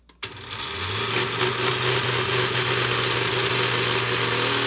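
Oster countertop blender switched on with a click about half a second in, its motor spinning up over the next second and then running steadily at full speed, blending banana and a little almond milk in its glass jar.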